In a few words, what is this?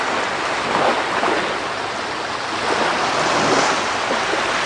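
ocean waves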